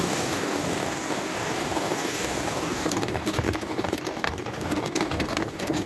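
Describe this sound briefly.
Heavy rain falling steadily on an awning and wet asphalt.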